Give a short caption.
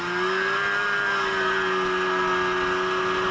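Small outboard motor on an aluminium jon boat, running steadily under way with a hum.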